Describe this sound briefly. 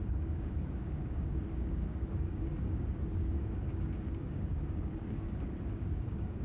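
Low rumble inside the cabin of a Boeing 787-10 on the ground after touchdown.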